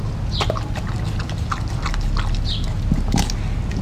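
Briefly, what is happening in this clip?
A Kelpie–German Shepherd cross chewing and gnawing raw frozen turkey steaks in a stainless steel bowl, with sharp crunches, knocks and clicks at irregular intervals.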